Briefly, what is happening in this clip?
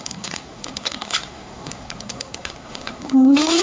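Hands handling a plastic CD jewel case and sliding its paper booklet out from under the lid's tabs: an irregular run of short plastic clicks, scrapes and paper rustles.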